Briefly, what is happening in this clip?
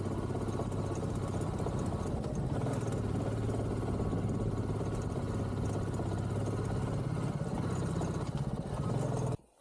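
Motorcycle engine running under way, its pitch rising and falling in long glides as the throttle and gears change, over a steady rushing noise.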